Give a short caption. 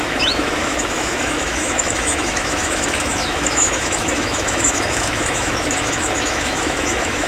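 Small mountain stream flowing steadily.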